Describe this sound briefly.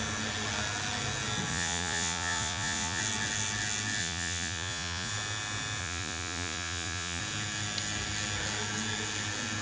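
Cartridge tattoo pen machine running with a steady electric hum as its needle works ink into skin.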